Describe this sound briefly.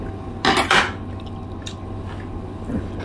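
Someone eating a meal: quiet chewing, with metal chopsticks clinking against ceramic bowls four or so times, spread out. A faint steady hum underneath.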